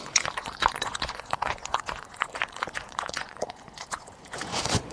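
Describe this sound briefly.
An elderly pug eating soft food from a glass bowl.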